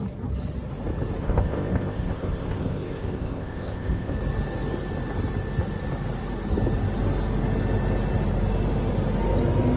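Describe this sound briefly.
Small fishing boat's engine running at idle.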